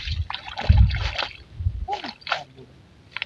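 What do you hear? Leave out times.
Cast net being hauled through shallow water.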